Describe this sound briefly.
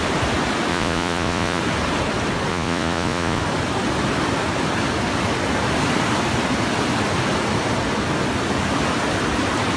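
A river in flood rushing and churning through white-water rapids: a steady, even rush of water.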